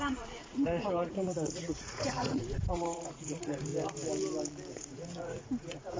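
Indistinct voices of several people talking, with a brief low thump about three seconds in.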